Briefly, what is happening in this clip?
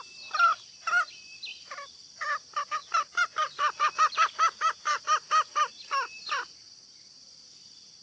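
Green junglefowl calling: scattered short clucks.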